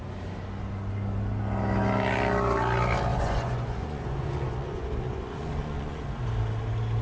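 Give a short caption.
A car driving, heard from inside the cabin: a steady low rumble of road and engine.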